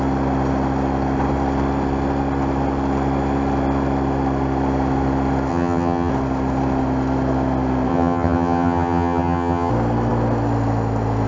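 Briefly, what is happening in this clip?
A 2002 Polaris Sportsman 700 ATV engine running steadily under load while plowing snow.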